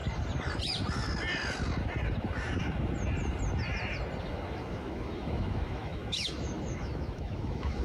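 Lakeside ambience: steady low wind noise with lapping water under several birds calling, mostly short chirps. Two sharper calls stand out, one about half a second in and one about six seconds in.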